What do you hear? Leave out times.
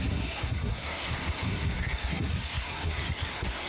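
Passenger train of heritage carriages rolling past on steel rails.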